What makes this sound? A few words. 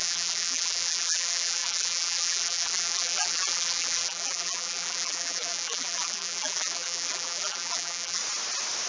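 waterfall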